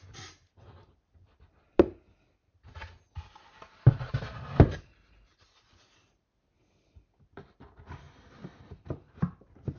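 Two short hisses of an aerosol CA-glue accelerator spray, then a sharp knock and heavier thumps as the rocket body tube is set down on end. After a quiet spell come rubbing and light knocks of a plywood fin being worked into the fin slot.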